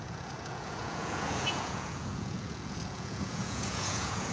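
Wind rushing over the microphone of a bicycle rider heading downhill, a steady low rumble, with road noise from an approaching car swelling toward the end.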